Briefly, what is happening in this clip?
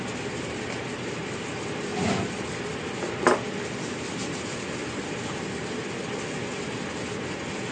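Steady low hum, with a handful of short light clicks and knocks as a piece is handled and clamped in a metal bench vise.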